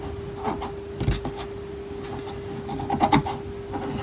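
Scissors snipping through fine dark blue nylon net, a handful of faint, scattered cuts with light rustling of the net.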